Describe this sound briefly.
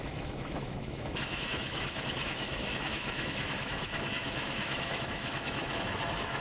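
Passenger train running at speed, heard from on board: a steady rumble of wheels on rail mixed with wind rush on the microphone.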